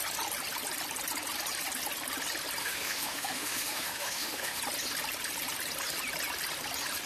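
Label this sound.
waterfall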